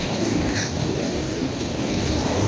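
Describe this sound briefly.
Tank cars of a freight oil train rolling past close by: a steady rumble with the clickety-clack of wheels over rail joints and scattered sharp clicks from the running gear.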